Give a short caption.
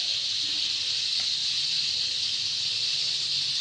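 Ground pork sizzling in hot oil in a nonstick wok as it is stir-fried with a wooden spatula.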